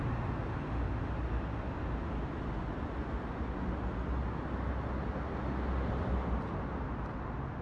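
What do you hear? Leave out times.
Steady road traffic: cars driving past on a multi-lane road.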